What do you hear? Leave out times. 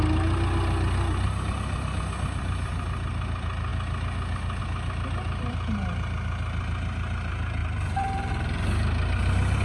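New Holland Dabung 85 tractor's diesel engine running under load as it pushes soil with its front blade.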